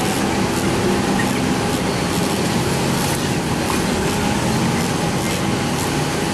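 Steady running of a heavy vehicle engine with a constant hum, mixed with road traffic noise.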